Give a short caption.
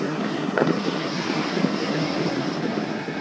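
Small surf breaking steadily on a sandy beach, with wind on the microphone. A few light clicks come through.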